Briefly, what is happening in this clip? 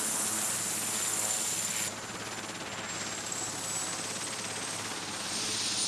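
Marine One, a Sikorsky VH-3D Sea King, starting up on the ground.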